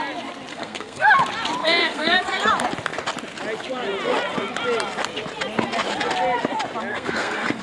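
Netball players' high-pitched voices calling and shouting on court, in short bursts throughout, loudest just over a second in, with scattered sharp taps and clicks from play on the hard court.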